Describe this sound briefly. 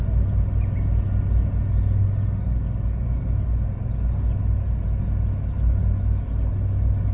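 Boat engine running steadily with a low, even hum. Faint bird chirps sound above it.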